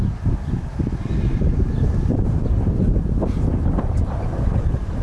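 Wind buffeting the microphone: a steady low rumble, with a few faint knocks through the middle.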